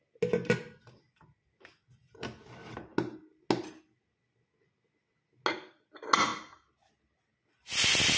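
Stainless-steel Prestige pressure cooker: the lid clanks as it is set on and closed, and the whistle weight clicks onto the vent. About seven and a half seconds in, a loud, steady hiss of steam starts as the cooker whistles under pressure.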